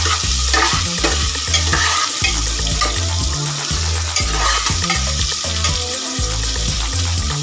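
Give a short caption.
Sliced onions sizzling as they fry in ghee in a non-stick pressure cooker, with a spatula stirring and scraping them around the pot in irregular strokes.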